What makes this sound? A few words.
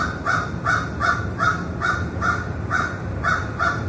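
crow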